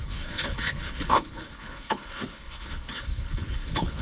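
A screwdriver prying the slackened rubber V-belt off the power-steering pump pulley of a Volvo 240: rubbing and scraping of rubber on metal, with a few light clicks.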